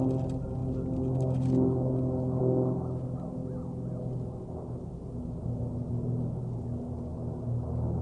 Warren Landing Rd, Garrison, NY, USA - Tidal Wetland, Hudson River Estuary
Soundscape recorded at the Constitution Marsh Audubon Center and Sanctuary trail located on the east side of the Hudson River.
This tidal marsh is a vital natural habitat for many species of wildlife and is a significant coastal fish habitat and a New York State bird conservation area.